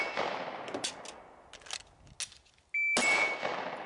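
Two shots from a 9mm Glock-based PDW about three seconds apart, each followed by a long ringing decay. Between them come a few quick clicks and clacks of an emergency magazine reload.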